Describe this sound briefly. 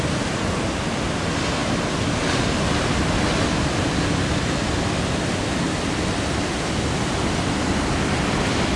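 Ocean surf: waves breaking and washing in over the shallows as a steady rush of noise, swelling now and then as a wave breaks.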